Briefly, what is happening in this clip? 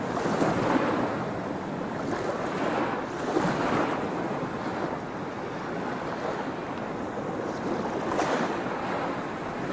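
Concrete Genie floor grinder grinding wet concrete to strip an epoxy coating: a steady rushing noise that swells and eases several times.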